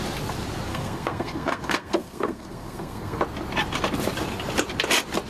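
Irregular metallic clicks and knocks of a wheelchair tie-down retractor being fitted into the vehicle's floor track and hooked onto the wheelchair, over a steady low hum.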